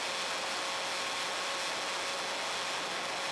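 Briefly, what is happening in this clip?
Radio-controlled model airplane in flight, heard from its onboard camera: a steady electric motor and propeller whine over heavy wind rush, holding an even pitch throughout.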